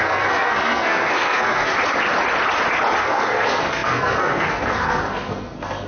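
Audience applauding, starting all at once and dying away near the end into a few scattered claps.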